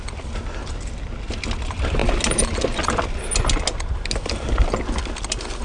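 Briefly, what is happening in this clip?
Mountain bike rattling and clattering over a rough trail of roots and rocks: irregular metallic jangling and knocks.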